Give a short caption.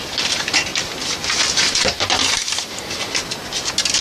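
Irregular rustling, scraping and clicking of a stiff polypropylene broom's bristles and its copper wire stitching being handled and moved.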